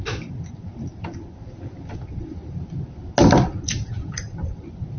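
A person chewing crisp thin-crust pizza close to the microphone, with small mouth clicks and crackles, and one loud crunch a little past the middle as the crust breaks.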